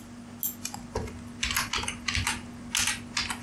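Typing on a computer keyboard: a quiet, irregular run of keystroke clicks starting about a second in, over a faint steady hum.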